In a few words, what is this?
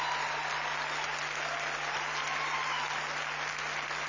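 audience applause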